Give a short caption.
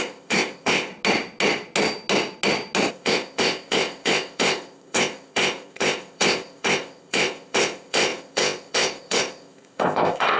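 Claw hammer striking a steel pin punch to drift a tough pin out of the head of an old brace drill.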